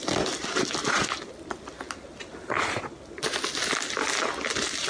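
A package being opened by hand: its wrapping crinkles and tears in irregular bursts.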